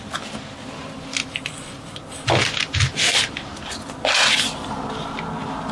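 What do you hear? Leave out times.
Fabric cutouts backed with Steam-a-Seam fusible web being peeled off parchment paper, the paper crinkling and the adhesive tearing away in short crackling bursts with pauses between.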